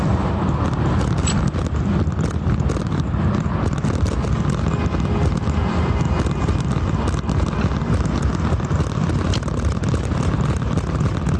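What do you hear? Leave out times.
Steady wind rumble on the microphone of a bicycle-mounted or handheld phone while riding, mixed with cars passing on the road alongside. It stays loud and even, without clear separate events.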